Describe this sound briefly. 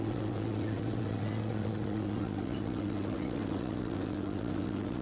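Truck engine running steadily as it drives, heard from on board, its pitch shifting a few times as the truck changes speed.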